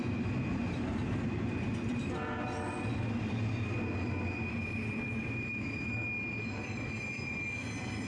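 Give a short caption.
CSX GE ES44AH diesel locomotive sounding its multi-chime air horn, loud, in a series of long blasts with short breaks.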